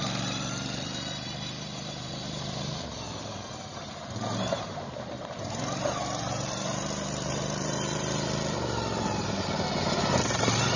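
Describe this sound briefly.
Modified 1980 Murray GT16 lawn tractor's engine being revved up and down as it is driven hard, with louder surges several times. Its tyres are scattering gravel.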